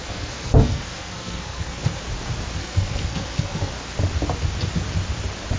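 Soft irregular taps and knocks from typing and clicking at a computer, heard muffled over a steady microphone hiss. A sharp knock comes about half a second in, then a run of light taps, and another knock at the very end.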